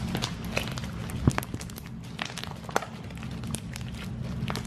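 Homemade slime being kneaded, pressed and squeezed by hand, giving irregular sticky pops and crackles several times a second.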